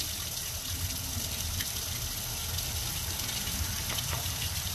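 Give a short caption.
Steady heavy rain pouring onto grass and bare soil, with a steady low rumble underneath.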